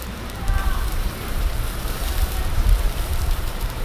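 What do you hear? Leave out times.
Chicken and green-onion skewers sizzling and crackling on a hot grill grate, a steady hiss with a low rumble underneath.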